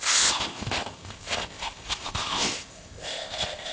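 Soft fingertip rubs and taps on a phone touchscreen, picked up close by the phone's own microphone: two brief swishes and a few light clicks.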